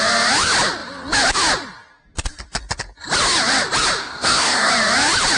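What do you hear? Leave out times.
Brushless motors and ducted propellers of a GEPRC CineLog35 cinewhoop whining, the pitch rising and falling with the throttle, heard close up from the onboard camera.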